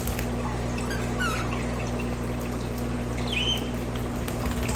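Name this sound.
budgerigar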